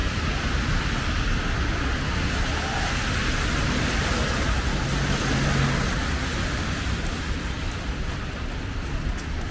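Steady city traffic on a wet road: a continuous hiss of tyres on wet asphalt over a low rumble of passing cars, with a brief engine hum about five seconds in, easing off slightly near the end.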